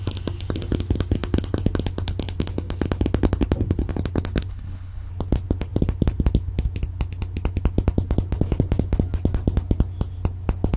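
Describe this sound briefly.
Fingernails tapping and scratching on a small hand-held object close to the microphone. It begins as scattered single clicks.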